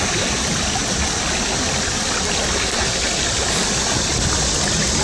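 Steady rush of flowing river water, with a brief low bump about four seconds in.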